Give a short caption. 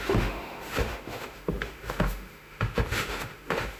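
Hand kneading a soft flour-and-oil dough in a bowl, the knuckles pressing and pushing it.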